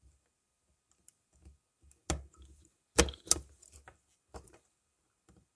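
IDC punch-down tool clicking as it seats and trims the blue and blue-white wires in the faceplate's insulation-displacement terminals. A sharp click about two seconds in, then the two loudest just after three seconds, a third of a second apart, with lighter clicks around them.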